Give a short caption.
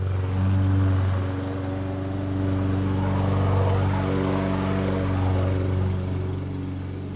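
Toro Personal Pace Recycler walk-behind mower's Briggs & Stratton engine running steadily under cutting load.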